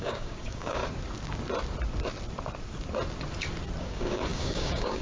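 A person chewing and biting food, with small irregular mouth clicks and smacks.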